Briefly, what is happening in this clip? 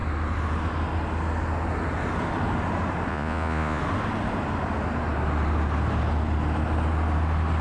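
Loaded logging trucks passing on a paved road: a deep diesel engine drone with tyre and road noise.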